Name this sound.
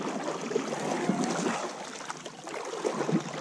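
canoe paddle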